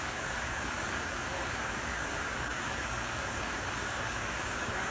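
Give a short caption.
Steady hiss of room tone in a large workshop.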